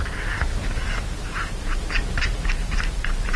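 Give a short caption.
Wooden stir stick mixing thick two-part 5-minute epoxy in a small paper cup.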